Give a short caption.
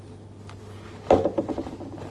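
Household handling noises: a few light clicks and a quick rattle of knocks as picture frames are set on a wooden headboard ledge.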